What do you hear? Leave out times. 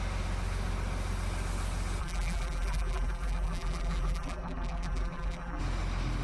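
Beiben 2638 heavy truck's diesel engine idling steadily, a low even hum.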